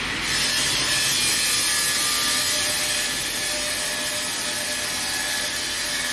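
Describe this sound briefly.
Multi-blade log rip circular saw, with upper and lower circular blades, running and ripping a log lengthwise.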